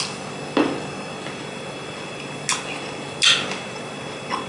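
Biting into and chewing a crisp slice of green Keo mango: a sharp crunch at the first bite, then about four more separate crunches as it is chewed, the loudest about three and a half seconds in.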